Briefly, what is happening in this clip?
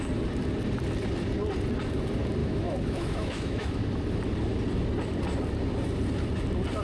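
A moving railcar heard from inside: a steady engine drone with the run of wheels on the rails and faint clicks over rail joints.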